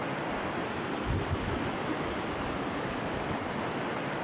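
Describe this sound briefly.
River rapids rushing over a shallow rocky bed: a steady, loud rush of water.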